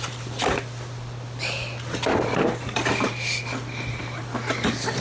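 A cardboard box holding tins of putty being handled and opened by hand: several sharp knocks and taps, with a cluster of them about two seconds in, and faint scraping in between.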